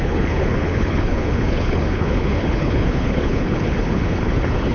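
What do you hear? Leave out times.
Motorcycle riding at a steady cruising speed: the engine running evenly under a constant rush of wind noise.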